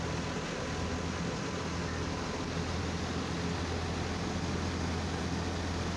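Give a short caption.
Tractor-driven wheat thresher running: a Massey Ferguson 375's diesel engine turning the thresher's drum through a shaft, a loud, steady, unbroken machine din with a low hum.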